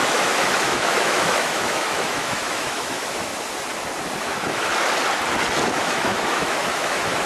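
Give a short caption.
Strong wind buffeting the microphone over the rush of waves and water around a small sailboat under sail in heavy weather.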